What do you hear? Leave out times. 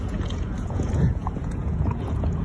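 Akita puppy biting into a hen's egg.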